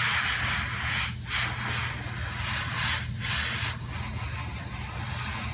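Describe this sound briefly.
Iwata airbrush spraying paint with a steady airy hiss.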